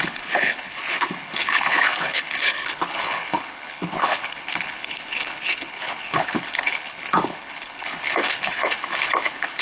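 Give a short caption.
Large kitchen knife cutting red onion and garlic on a wooden chopping board.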